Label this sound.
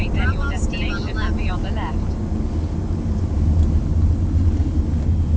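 car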